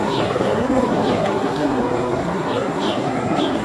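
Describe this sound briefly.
Outdoor ambience: a steady hum of background noise.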